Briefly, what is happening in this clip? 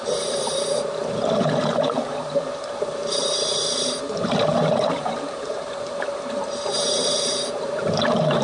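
Scuba diver breathing through a regulator underwater.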